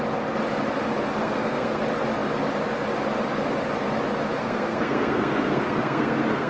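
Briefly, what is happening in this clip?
Box fan fitted as an evaporative cooler running on high speed: a steady rush of air with a low motor hum.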